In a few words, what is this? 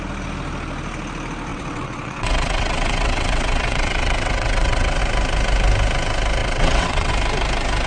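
vehicle horn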